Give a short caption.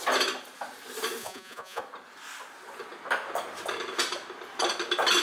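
Handling noises from a cool box and its black motor unit.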